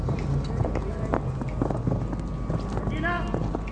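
Hoofbeats of a show-jumping horse cantering on a sand arena, irregular dull thuds over a steady low background hum. A person's voice is heard briefly about three seconds in.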